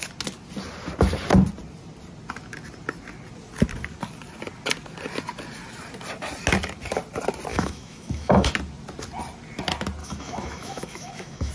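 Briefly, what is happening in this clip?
Cardboard box of a Samsung M13 5G phone being opened and handled on a table: scattered thunks and clicks of the lid, box and phone, with light rustling of packaging.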